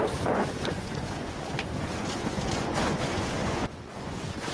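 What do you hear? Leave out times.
Wind rushing over the camera microphone while skiing downhill, with skis hissing and scraping through snow in louder surges as the skier turns.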